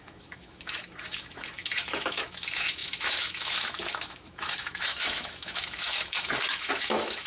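Crinkly plastic blind-bag wrapper being torn open and crumpled by hand, a dense irregular crackle starting about half a second in, mixed with clicks of small hard plastic toy capsules being pulled apart and handled.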